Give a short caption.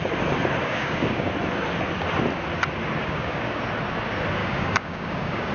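An airliner's engines passing by.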